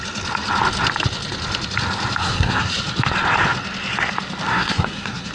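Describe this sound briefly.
A small inflatable boat under way: irregular knocks and clatter over a steady hiss of water and wind.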